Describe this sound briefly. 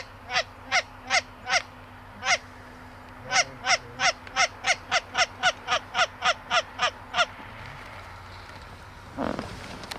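Canada goose honking.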